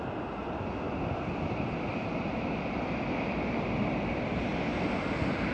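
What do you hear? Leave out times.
Train rumbling across a river bridge.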